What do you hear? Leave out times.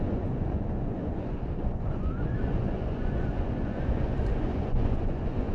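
Wind rushing over a helmet-mounted camera's microphone, mixed with the rumble of mountain-bike tyres on a dirt trail.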